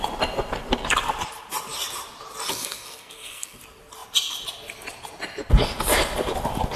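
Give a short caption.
A man biting into a strip of seared steak and chewing it close to a clip-on microphone: irregular wet mouth clicks and smacks.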